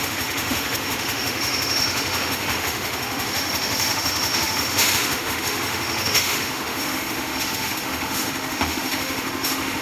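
Engine-driven concrete mixer running steadily, its drum churning gravel and cement with a continuous rattle. Several sharp knocks stand out from about the middle onwards.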